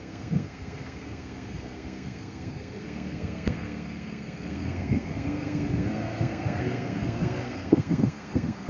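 Outboard motor of a wooden river longboat running steadily under way, with wind on the microphone. There is a sharp click about three and a half seconds in and a few short thuds near the end.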